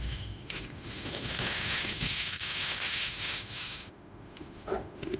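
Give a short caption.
Clear plastic shrink wrap being torn open and pulled off a cardboard box, crinkling.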